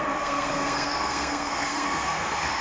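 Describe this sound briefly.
Inside a moving MTR metro car: the steady rumble of the train running, with a high wheel squeal holding a steady pitch.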